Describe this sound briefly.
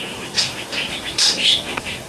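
Budgerigar chattering close to the microphone: a soft, continuous warble with many short, sharp chirps and clicks scattered through it.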